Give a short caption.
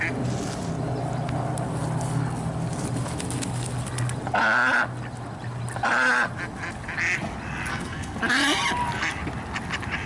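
Domestic ducks quacking: about seven loud, separate quacks spaced out over the stretch, with a low steady hum underneath.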